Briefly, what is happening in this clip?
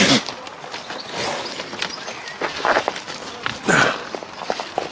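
Footsteps and scuffing on dry dirt ground.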